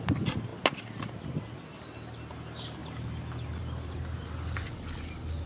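A hand mixing powdered sugar into raw-mango pulp in a steel bowl: a few sharp clicks and knocks against the bowl near the start, the loudest about a second in, then soft handling sounds over a steady low hum. A bird gives one short falling chirp midway.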